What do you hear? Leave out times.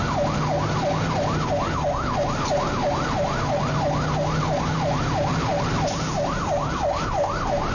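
Fire engine siren heard from inside the truck's cab, over the steady hum of its engine.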